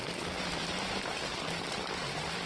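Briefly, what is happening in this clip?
Steady rain falling, an even hiss with a few sharper single drops striking a surface.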